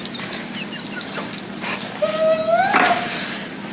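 A child's short whining hum, held for about a second and rising slightly in pitch, cut off by a sharp click.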